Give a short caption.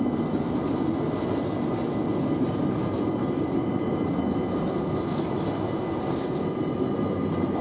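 Freight train of rail tank wagons rolling past, a steady rumble of wheels on the rails.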